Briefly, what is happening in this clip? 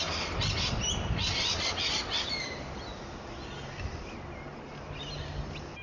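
Birds chirping and calling in repeated short bursts over the low hum of a diesel railcar's engine, which fades as the railcar moves away.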